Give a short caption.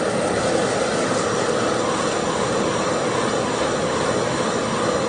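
High-pressure gas burner flame running with a steady rushing noise under a frying pan.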